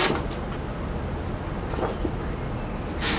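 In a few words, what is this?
knife cutting paper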